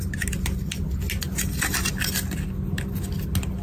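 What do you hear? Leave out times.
Hard plastic model-kit parts from an old Zeong kit clicking, tapping and rubbing against each other as they are handled and fitted together: a run of irregular light clicks.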